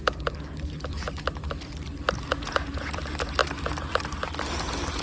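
Spinning reel being cranked to retrieve a lure, giving a run of quick sharp clicks about four to five a second over a low steady rumble.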